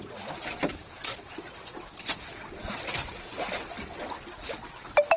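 Wind and water lapping on a small outrigger boat, with scattered knocks and clatter on board; two sharp knocks close together about four and a half seconds in are the loudest sounds.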